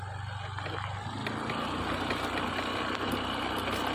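Small motorcycle engine running steadily at low speed. After about a second and a half the sound turns rougher and noisier.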